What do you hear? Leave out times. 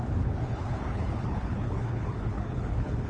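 City street traffic.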